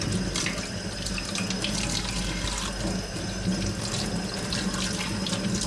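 Kitchen tap running steadily into a stainless steel sink, the stream splashing irregularly over hands rinsing a squid under it.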